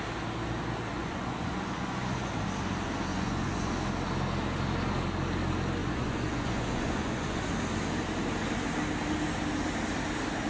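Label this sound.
bus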